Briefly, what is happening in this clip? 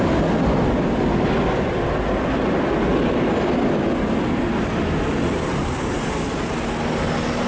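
Engines of narrow-body jet airliners on a runway.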